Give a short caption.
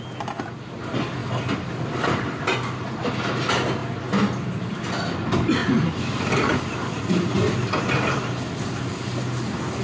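Commercial kitchen work sounds: metal pans, pots and utensils knocking and clinking against steel, some strikes ringing briefly, over the steady hum of the extraction hood.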